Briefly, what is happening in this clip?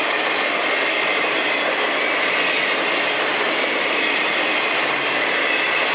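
Freight train of enclosed autorack cars rolling past at a steady speed: the continuous noise of steel wheels on rail, with a faint high squeal from the wheels.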